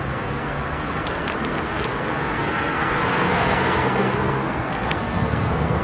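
Road noise from riding a bicycle: wind on the microphone and rolling tyres, a steady rush that swells and eases about halfway through, with a few faint ticks.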